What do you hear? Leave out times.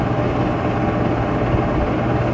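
8-mm home-movie projector running: a steady whirr with a constant low hum and hiss, unchanging throughout.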